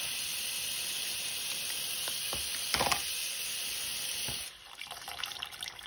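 Bathroom sink faucet running, its stream splashing steadily onto a towel barrier lining the basin; the water sound drops off sharply near the end. A brief knock about two and a half seconds in.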